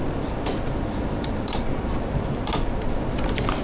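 A few faint, separate clicks at a computer, about a second apart, over quiet room tone.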